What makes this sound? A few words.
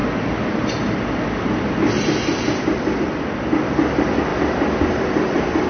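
tyre machine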